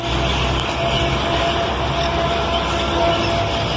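Distant diesel locomotive running as the train comes into the station, a steady low hum over an even background hiss.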